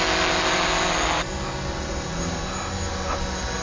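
DJI Mavic Pro quadcopter flying overhead on low-noise LED propellers, giving a steady buzzing hum. About one and a half seconds in, the hum suddenly drops to a quieter level and carries on.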